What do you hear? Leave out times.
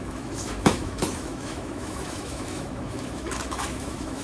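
Metallic gift-wrap paper rustling and crinkling as presents are unwrapped, with a few sharp crackles or knocks.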